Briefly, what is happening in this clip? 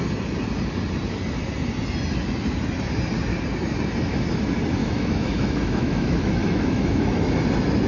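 Union Pacific freight train cars rolling steadily past close by: a continuous loud rumble of steel wheels running on the rails.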